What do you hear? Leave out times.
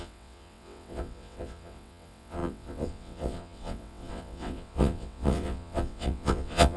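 Star-drive (Torx) screwdriver backing out the perimeter screws of a Chevy Avalanche tailgate's inner casing.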